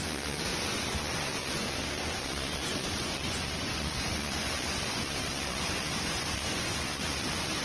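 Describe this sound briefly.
A waterfall rushing steadily, a field recording of falling water.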